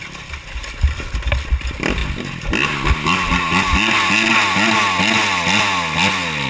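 Dirt bike engine revved in quick repeated blips, the pitch rising and falling several times, starting about three seconds in. Before that, a few splashes of people running through shallow water.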